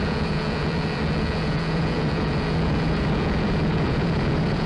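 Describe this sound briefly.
Syma X5C quadcopter's electric motors and propellers buzzing loudly and steadily, picked up up close by the drone's own onboard camera microphone.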